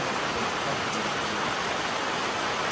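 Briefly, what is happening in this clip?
Steady rain falling, an even hiss.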